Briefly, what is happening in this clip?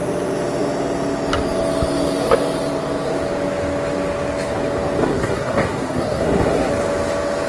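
Pulsed TIG (GTAW) welding arc from a Miller Dynasty 280 on DC negative at up to 170 amps.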